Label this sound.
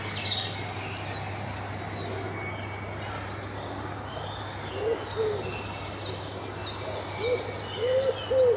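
birds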